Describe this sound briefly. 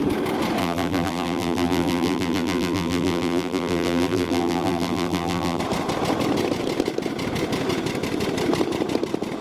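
Live steam scale model of ET&WNC No. 12, a 4-6-0 steam locomotive, running along the track at speed, its exhaust chuffing in a fast, even beat.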